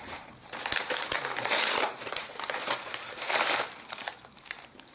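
Plastic packaging crinkling and rustling unevenly as hands pull a pouch in a clear plastic bag out of a white plastic mailer.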